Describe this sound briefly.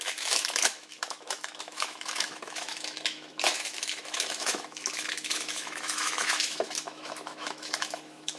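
Thick plastic shrink wrap on a trading-card hanger box being picked at and torn open, crinkling and crackling in irregular bursts with scattered sharp clicks.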